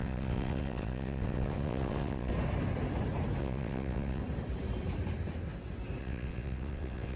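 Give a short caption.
A BNSF mixed freight train's tank cars and covered hoppers rolling past close by, with the loud, steady rumble of steel wheels on the rails.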